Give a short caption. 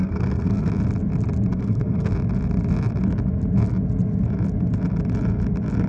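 Jet engines of a Boeing 737 at takeoff thrust, heard from inside the cabin during the takeoff roll: a loud, steady engine noise with a whine over it.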